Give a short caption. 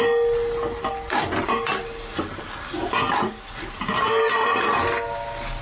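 Metal spatula stirring bhaji in a steel pan: repeated scrapes and clanks of metal on metal, each ringing briefly.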